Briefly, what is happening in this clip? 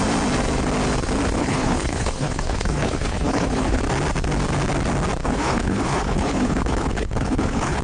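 Off-road vehicle's engine running hard under load at speed, steady throughout, with scattered short knocks and rattles from the rough ground.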